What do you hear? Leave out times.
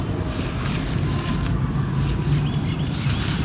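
Dry dirt clods crumbling and breaking in the hands, the crumbs trickling down onto the gritty ground.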